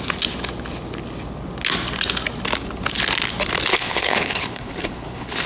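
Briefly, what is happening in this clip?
A foil trading-card pack being torn open.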